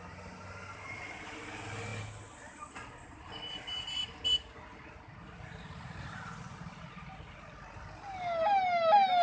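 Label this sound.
siren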